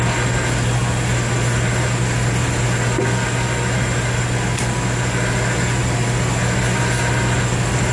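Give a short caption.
Steady low hum of running kitchen machinery, even in level throughout.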